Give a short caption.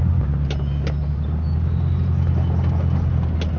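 Pickup truck engine and road noise heard from the boat it is towing on a trailer.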